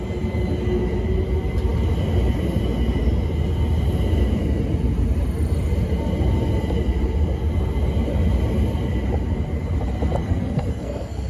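London Overground Class 378 electric multiple unit running past along the platform, its wheels giving a loud, steady rumble on the rails with a thin high tone above it and a few clicks near the end.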